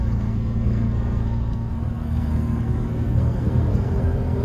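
McLaren 570S twin-turbo V8 running steadily with a low, even engine note. About four seconds in, a thin higher steady tone joins it.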